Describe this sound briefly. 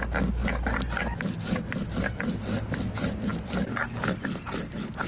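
Stone grinder rolled back and forth on a stone grinding slab (shil-nora), grinding red chillies into a wet paste.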